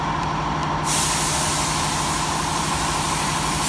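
Steady machinery noise: a constant hum, joined about a second in by a loud hiss.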